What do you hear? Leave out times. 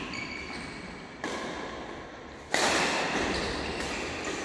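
Badminton rally.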